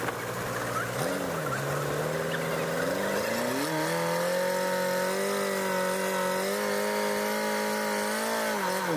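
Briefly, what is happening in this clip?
Boat engine running, its speed rising and dipping several times.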